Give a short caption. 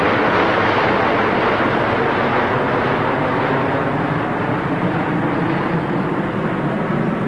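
Jet airplane flying past overhead.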